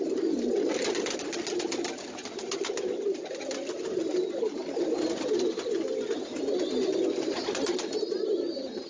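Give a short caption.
A flock of Birmingham Roller pigeons cooing continuously in a small wooden loft, many birds overlapping into a steady warbling chorus, with scattered short clicks and rustles.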